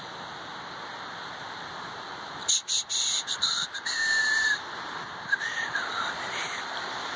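Steady rushing wash of ocean surf and wind, with a louder burst of hiss about two and a half seconds in and a few short rising-and-falling bird calls soon after.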